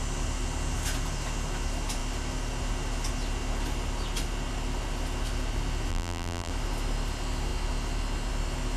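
Steady low rumble and hum of background machinery, unchanging throughout, with a few faint clicks in the first half.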